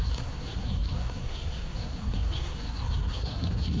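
Short, high chirps repeated several times a second, each falling in pitch, over a low rumble that grows louder near the end.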